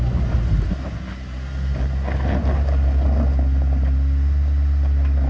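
Off-road 4x4's engine running steadily at low revs while crawling up a rocky climb. About one and a half seconds in, the tyres crunch over stones.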